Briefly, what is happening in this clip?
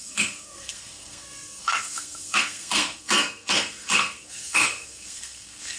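Metal meat mallet striking mud crab claws and shells on a wooden cutting board, cracking them open.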